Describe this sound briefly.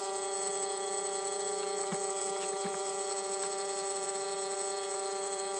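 Vacuum pump motor running with a steady buzzing hum while the leather holster is held under vacuum in a forming bag.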